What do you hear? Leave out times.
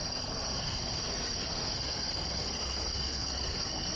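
A chorus of insects such as crickets.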